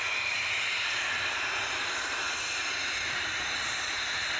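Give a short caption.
Embraer Phenom 300E business jet's twin turbofan engines whining and hissing as it taxis past.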